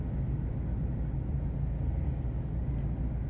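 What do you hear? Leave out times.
Steady low drone of a truck's engine and tyres on the highway, heard inside the cab.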